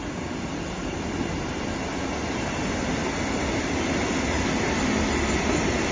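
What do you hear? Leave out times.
Electric-hauled freight train of tank wagons rolling past.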